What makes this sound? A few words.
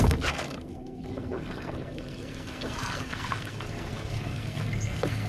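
kayak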